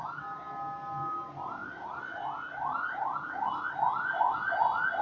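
Emergency-vehicle siren in yelp mode: rapid rising sweeps, three to four a second, broken about half a second in by a steady blaring tone lasting about a second.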